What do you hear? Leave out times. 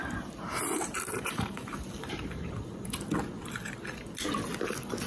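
Biting into and chewing marian plums (plum mango) close to the microphone: soft mouth clicks throughout, with a few louder bites spread through.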